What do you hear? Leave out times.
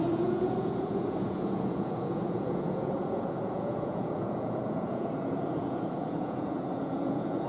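Keihan electric train running through the station, wheels and rolling noise throughout.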